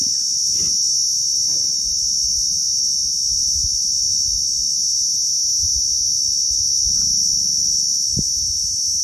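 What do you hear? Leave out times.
Steady, high-pitched insect chorus droning without a break, over a low rumble, with a few short knocks and faint chirps.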